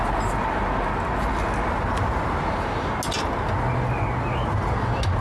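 Steady low background rumble and hiss with a few faint clicks.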